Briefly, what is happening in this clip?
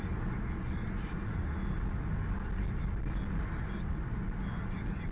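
Steady low rumble of a car driving, heard from inside the cabin through a dashcam microphone.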